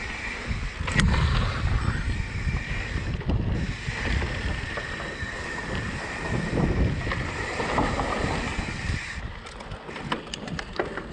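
Mountain bike riding fast down a dirt trail: wind rushing over the camera microphone and tyres rolling over dirt, with a steady high buzz that cuts off about nine seconds in and a few short clicks near the end.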